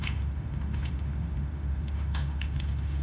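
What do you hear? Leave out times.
Scattered clicks and taps of a plastic Fujifilm Chic Motor compact film camera and a 35mm film roll in its foil pouch being handled, with the camera back opened for loading, and a few sharper clicks. A steady low hum runs underneath.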